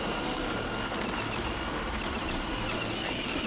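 RC scale crawler with a brushless motor driven hard up a dirt climb: motor and gears whining in short, wavering bursts while the tyres spin and fling dirt and gravel. A sharp knock near the end.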